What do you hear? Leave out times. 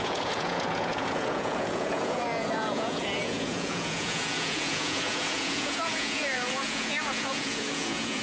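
Automatic tunnel car wash's wash cycle heard from inside the car: water spray and washing equipment beating on the body and soaped-up windows in a loud, steady rush over a low machine hum.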